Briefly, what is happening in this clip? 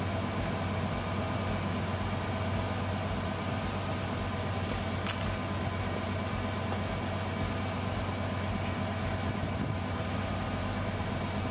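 Lexus LX470's 4.7-litre V8 idling steadily while the transmission pumps old fluid out through a disconnected cooler line during a fluid exchange.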